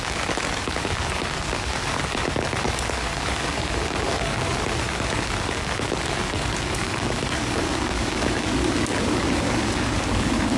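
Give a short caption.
Rain pattering on a bus window.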